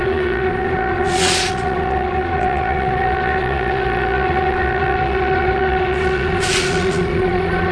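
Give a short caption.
Diesel locomotives of a BNSF freight train approaching and passing, growing slowly louder, with a steady high whine held throughout.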